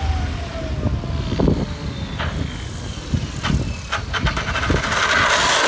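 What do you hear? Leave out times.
SAB Goblin Kraken RC helicopter with an Xnova electric motor flying hard and low: a motor and rotor whine that falls slowly in pitch.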